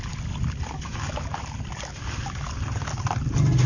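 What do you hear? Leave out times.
Gritty dry blocks crumbled by hand into a bucket of water: a crunchy crumbling, with grit and lumps falling and splashing into the water. It comes in bursts with a few short pauses.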